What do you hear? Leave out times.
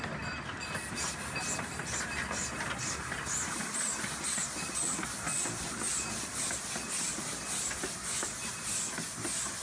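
Miniature ridable steam train running on its narrow track: a steady rumble and steam hiss, with the wheels clicking over the rails.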